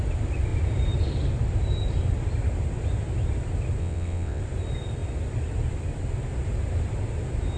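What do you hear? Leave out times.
Outdoor rural ambience: a steady low rumble of wind on the microphone.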